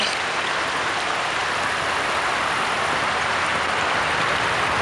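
Steady rush of flowing creek water, growing a little louder toward the end.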